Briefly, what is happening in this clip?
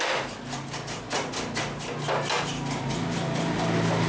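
Irregular plastic knocks and clicks from hands working inside the open front of a wall-mounted split air conditioner's indoor unit while cleaning it.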